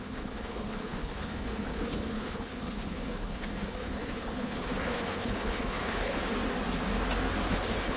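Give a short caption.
Scallion egg batter sizzling steadily on a flat-top griddle over a low hum.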